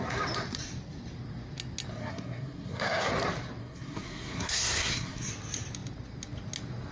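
Axial SCX10 radio-controlled rock crawler's electric motor and gearbox whirring in three short bursts as it is driven, with a few sharp clicks and knocks from the chassis and tyres.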